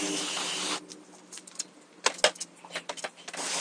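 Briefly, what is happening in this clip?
Compressed-air spray gun hissing in bursts as it sprays paint.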